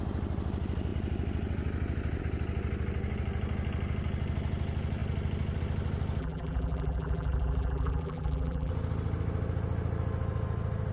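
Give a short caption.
Small power-tiller diesel engine on a converted tractor running steadily.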